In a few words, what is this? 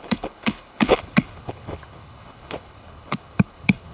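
wood chopping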